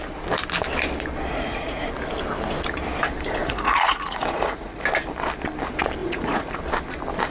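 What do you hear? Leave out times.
Close-miked eating: crisp pani puri shells cracking and crunching between the teeth, with chewing between bites and a few louder crunches.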